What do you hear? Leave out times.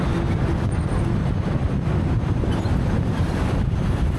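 Steady, loud low rumble of road and wind noise from a car driving at speed, with passing traffic.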